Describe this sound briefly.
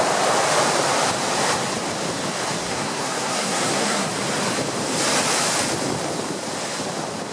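Storm surf crashing at high tide against a sea wall and timber groynes and washing over shingle, with strong wind buffeting the microphone.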